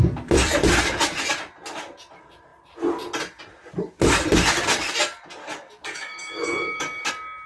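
Gloved punches landing on a heavy bag in two quick bursts of combinations, with metallic clinking. A thin ringing tone sounds near the end.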